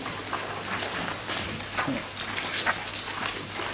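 Handling noises: a scatter of light clicks and rustles, with a brief low sound about one and a half seconds in, over a steady low hum.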